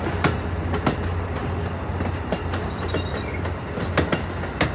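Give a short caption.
Electric passenger train rolling past close by, its wheels clicking sharply and irregularly over rail joints under a steady low rumble.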